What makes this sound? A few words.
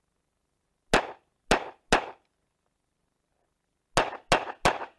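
pistol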